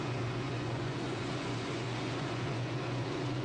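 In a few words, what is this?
jet engine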